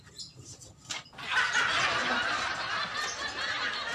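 Laughter that starts suddenly about one and a half seconds in and keeps going, a dense mass without one clear voice, like several people or a laugh track.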